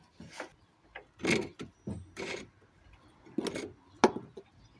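Irregular scraping and knocking as the ABS sensor cable is worked and pulled up through a hole in a car's steel floor pan, with a sharp click about four seconds in.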